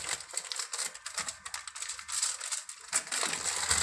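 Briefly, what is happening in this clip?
Aluminium foil crinkling and crackling continuously as hands fold and roll soft gajak dough inside it.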